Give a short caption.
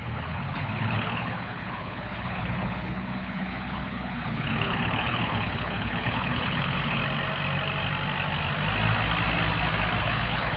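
Farm tractor's diesel engine running steadily while it pulls a disc plough through the soil.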